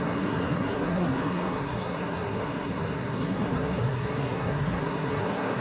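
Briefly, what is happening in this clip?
Road traffic.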